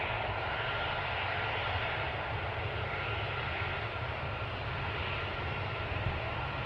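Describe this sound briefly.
Four turbofan engines of a C-5 Galaxy transport taxiing.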